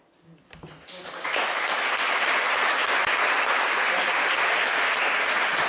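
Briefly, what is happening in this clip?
Audience applauding.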